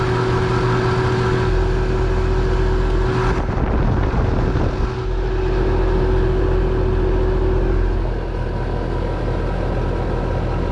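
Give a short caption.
Lennox heat pump outdoor unit running with its newly replaced condenser fan motor: a steady hum and fan rush that sounds smooth.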